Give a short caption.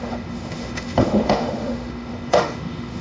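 Sheet-metal case of a network switch knocking against a wooden desk as it is handled and turned over: a handful of sharp knocks with brief ringing.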